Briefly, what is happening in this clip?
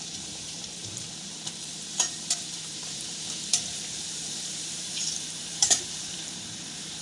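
Momos (plain-flour dumplings) deep-frying in oil in an aluminium kadhai on a low flame.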